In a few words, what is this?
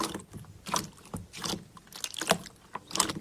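slime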